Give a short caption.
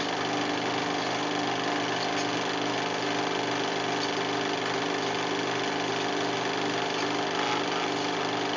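16mm film projector running: a steady, fast mechanical clatter over a constant motor hum.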